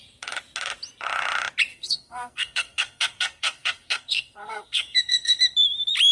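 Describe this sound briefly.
Javan myna singing in three long bouts of rapid, harsh clicking notes mixed with squawks and short whistled glides, with brief pauses between bouts.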